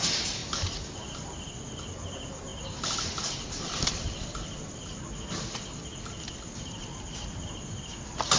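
Crickets chirping steadily, with bursts of rustling and scrabbling as a young monkey scrambles through a leafy bush and climbs the wire mesh; the loudest burst comes near the end.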